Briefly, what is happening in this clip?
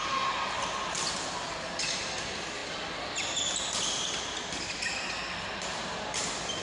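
Badminton rackets hitting shuttlecocks, sharp irregular hits from several courts at once, echoing in a large hall, over a background of voices.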